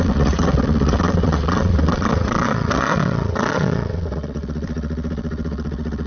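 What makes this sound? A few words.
motorcycle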